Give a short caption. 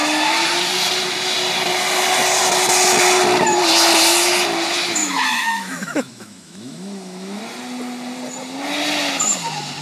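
A car engine revving hard and falling off again and again as the car slides sideways on wet asphalt, with tyre skid noise.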